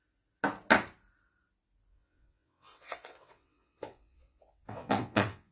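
Hard knocks and handling of card-stamping tools on a desk: two sharp knocks about half a second in, a short rustle of paper around three seconds, a tick, then a quick cluster of knocks near the end.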